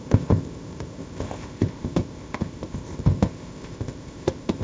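Stylus tapping and clicking on a tablet screen while handwriting and drawing: faint, irregular clicks several times a second, the loudest about three seconds in.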